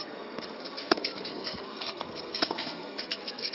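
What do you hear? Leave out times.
Tennis ball being hit back and forth in a doubles rally.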